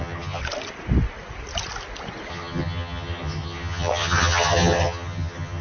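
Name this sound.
wading boots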